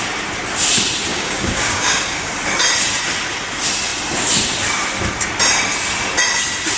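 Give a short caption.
HX-720 automatic plastic cup forming machine running: a steady mechanical clatter.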